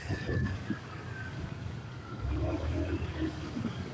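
Road traffic and a vehicle engine running with road noise while moving slowly through traffic. There are a few short knocks about half a second in, and the engine rumble grows louder about halfway through.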